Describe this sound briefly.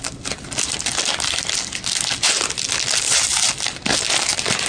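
Foil wrapper of a basketball trading-card pack being torn open and crinkled in the hands.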